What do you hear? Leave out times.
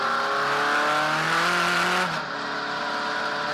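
Naturally aspirated Alfa Romeo race car engine, heard from inside the cabin, revving hard. Its pitch climbs steadily through the gears and drops sharply on each lift or downshift, several times over.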